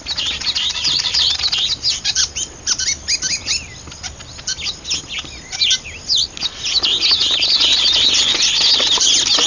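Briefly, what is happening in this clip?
Weaver birds chattering: many fast, overlapping high chirps and buzzy trills from several birds.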